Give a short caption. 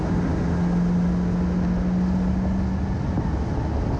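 Car running at track speed, its engine note steady under heavy wind and road noise.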